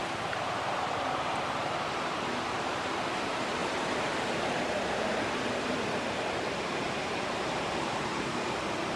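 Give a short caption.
Steady outdoor background hiss with no clear source.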